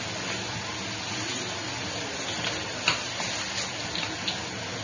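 Battered amaranth leaves deep-frying in hot oil: a steady sizzle, with a couple of faint pops about three seconds in.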